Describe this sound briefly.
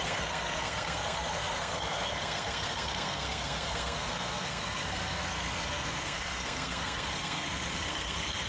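An engine idling steadily, a low running hum.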